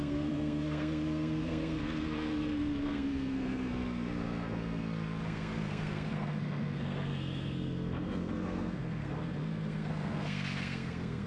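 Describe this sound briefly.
Bajaj Pulsar NS200 single-cylinder engine running under way at road speed.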